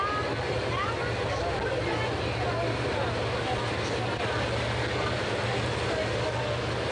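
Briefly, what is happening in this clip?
Motorboat engine running steadily underway, a constant low drone with wind and water noise, and faint voices over it.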